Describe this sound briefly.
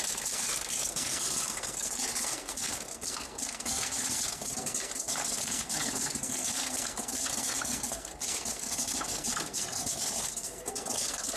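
TAIHO optical colour sorter running with plastic flakes pouring down its chute and rattling into a plastic bin.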